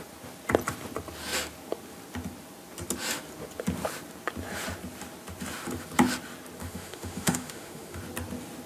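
Typing on an HP laptop's keyboard: faint, irregular key clicks and taps that come in short runs with brief pauses between them.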